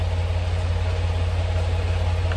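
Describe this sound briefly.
Semi tractor's diesel engine idling steadily, a loud low hum, with a few sharp metallic clicks as the air-line gladhands are coupled to the trailer.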